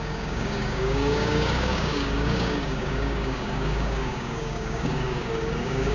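Clark forklift running while it hoists an engine on chains, with a steady low rumble and an engine note that wavers up and down.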